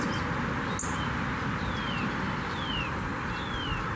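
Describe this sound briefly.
Small songbirds chirping: short, high chirps and quick down-slurred notes scattered throughout, over steady background noise with a low hum.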